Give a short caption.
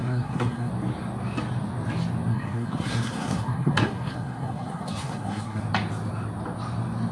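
Ladle stirring a thin coconut-milk agar-agar mixture in a stainless steel saucepan, with a few light knocks of the ladle against the pot.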